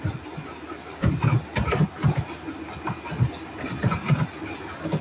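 Computer keyboard keys clicking in an uneven run of keystrokes as words are typed.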